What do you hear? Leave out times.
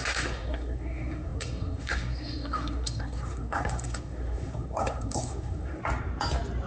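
A serving spoon clinking and scraping against a stainless steel mixing bowl as fusilli is tossed with pesto and olive oil.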